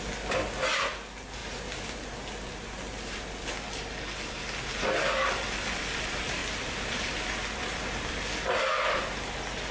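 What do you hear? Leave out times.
Olives frying in tomato paste in a pan, a steady sizzle, broken by several short clatters and scrapes of utensils against the pan as chopped tomato is added.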